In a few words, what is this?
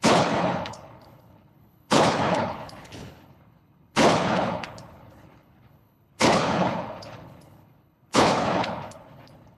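handgun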